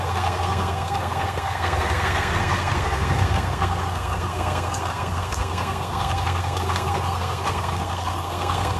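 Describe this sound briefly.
A steady low mechanical hum with occasional faint clicks and taps as laptop parts are handled and pried apart.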